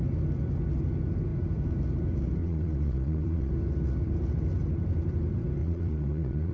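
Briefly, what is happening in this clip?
Boeing 737-900ER's CFM56-7B jet engines at takeoff thrust, heard from inside the cabin over the wing. A loud, steady roar with a low drone and a faint high whine carries through the takeoff roll and liftoff.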